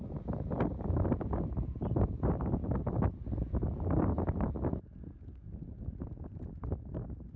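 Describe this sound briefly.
Wind buffeting a phone microphone in gusts.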